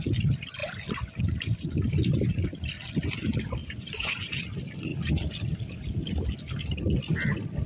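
Gusty wind rumbling on the microphone over water lapping against a rocky riverbank.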